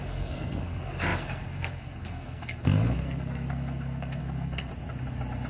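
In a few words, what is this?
crane engine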